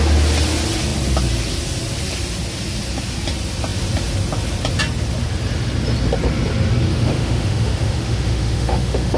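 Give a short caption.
Metal spatula and spoon scraping and clinking against a steel wok while a spice paste is stirred, in scattered sharp clicks.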